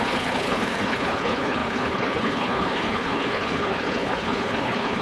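Everlast Power MTS 251 SI welder running with its wire-feed motor driving welding wire through the liner of the MIG gun: a steady mechanical hum with a constant whine, unchanging throughout.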